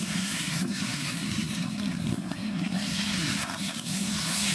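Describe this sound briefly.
Fireworks display going off.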